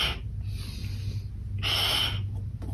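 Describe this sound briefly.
A person blowing up a balloon by mouth.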